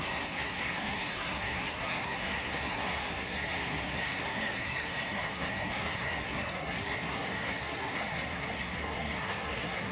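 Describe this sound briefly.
Freight train of loaded flatcars passing at a steady pace: continuous, even noise of steel wheels running on the rails.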